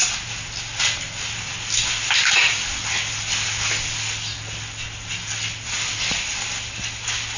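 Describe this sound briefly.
Dry, papery red-onion skin crackling and plastic gloves crinkling as the onion is peeled and its outer layer pared off with a knife, in short irregular rustles and crackles.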